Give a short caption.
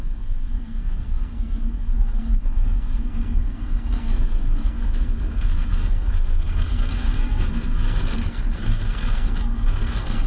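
Wind and road noise from a moving 2008 Hyundai Sonata, heard from a camera on its trunk: a steady deep rumble of wind buffeting the microphone, with tyre hiss.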